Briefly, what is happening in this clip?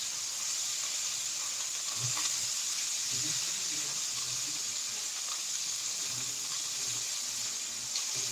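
Tempeh cubes and peanuts sizzling in a hot frying pan as sweet soy sauce is added and they are stirred with a spatula.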